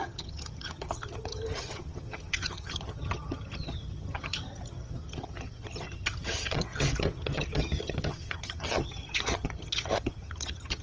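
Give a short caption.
Chewing and smacking of someone eating a mouthful of rice by hand, with many short wet mouth clicks.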